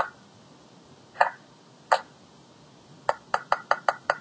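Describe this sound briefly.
Round silicone push-pop bubble fidget toy, its bubbles pressed one at a time by fingers, each giving a short soft pop.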